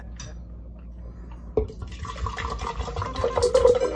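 Wine gurgling out of a glass bottle drunk straight from the neck, starting about two seconds in and getting louder.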